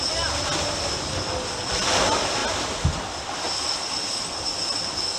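Boat under way: engine hum with wake water rushing past the stern and wind on the microphone, swelling about one and a half seconds in. A single knock about two and a half seconds in.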